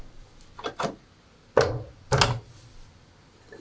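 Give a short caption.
Aluminium crankcase halves of a Minsk 125 engine clinking and knocking as they are handled and fitted together over a paper gasket.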